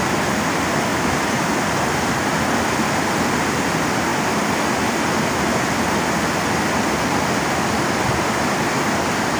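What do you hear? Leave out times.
Water spilling over a concrete weir and churning white in the pool below: a steady, even rushing.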